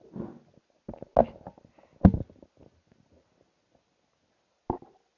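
Microphones being handled: a few short thumps and rustles, the loudest about one and two seconds in, and another near the end.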